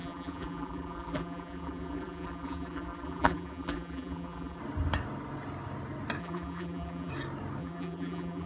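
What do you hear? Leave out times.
Metal fork clinking and scraping against a glass baking dish as it digs into baked pasta: irregular sharp clicks over a steady background hum.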